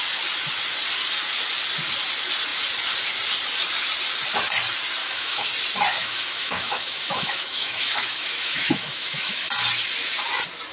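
Vegetables frying in oil in a metal kadai, sizzling steadily, while a metal spatula stirs them, scraping and clinking against the pan with a few sharper knocks. The sizzle drops away about ten and a half seconds in.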